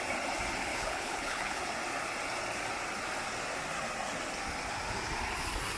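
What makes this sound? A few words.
train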